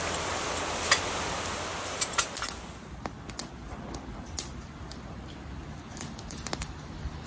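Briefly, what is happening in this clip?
Wood fire crackling in a small Bushbox LF Titanium folding wood stove: irregular sharp pops and snaps over a low steady hiss.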